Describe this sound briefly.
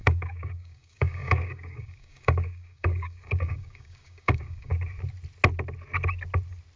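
Kayak paddle strokes on a tandem sit-on-top kayak.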